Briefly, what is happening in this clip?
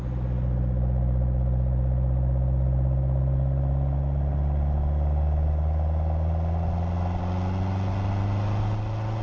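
Ford Focus Mk2's custom straight-piped duplex exhaust, catalytic converter still fitted, on the move.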